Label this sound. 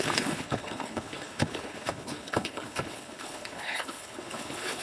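garden wagon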